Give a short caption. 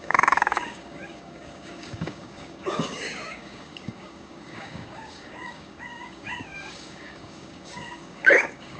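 Three-week-old French Bulldog puppy making short yaps and whimpers in scattered outbursts.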